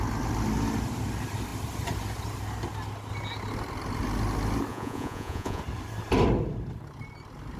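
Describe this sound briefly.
Dump truck's diesel engine running steadily with its tipper body raised, unloading soil.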